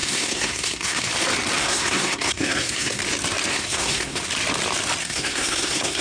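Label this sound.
aluminium foil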